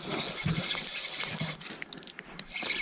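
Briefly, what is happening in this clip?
Oars of an inflatable rowing boat working the water.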